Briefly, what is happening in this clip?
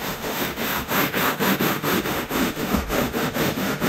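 Bristle clothes brush scrubbing the sheepskin leather of a Schott B-3 flight jacket in rapid back-and-forth strokes, its first brushing before oiling.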